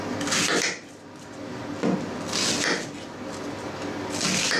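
Kitchen knife slicing through an onion, three cuts about two seconds apart, each ending in a sharp knock of the blade on the cutting board.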